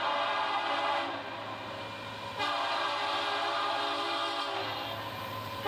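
Union Pacific SD70AH freight locomotive's air horn blowing a chord of several notes for a grade crossing as the train approaches: loud at first, easing off after about a second, back to full strength about halfway through, easing again near the end and cutting back in with another blast. A steady diesel engine rumble runs underneath.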